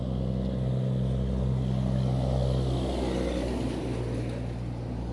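Highway traffic: a truck drives past, its noise swelling and then fading about halfway through, over a steady low hum.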